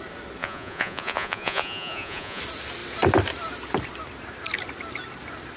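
Splashing on the water: a few light taps, then one louder splash a little over three seconds in and a smaller one about a second later.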